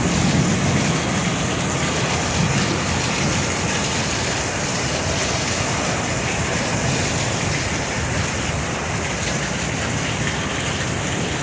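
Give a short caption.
Monsoon thunderstorm: steady rain and wind, with low rumbles of thunder swelling and fading a few times.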